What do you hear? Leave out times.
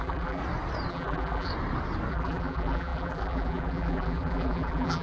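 Steady outdoor rumble and hiss, like a vehicle or traffic, with a few faint short high chirps.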